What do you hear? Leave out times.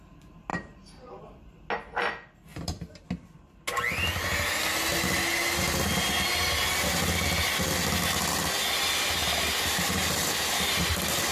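A few knocks and clicks.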